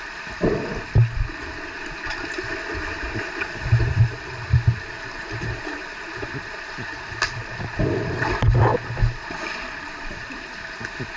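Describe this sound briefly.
Underwater pool sound heard by a submerged camera.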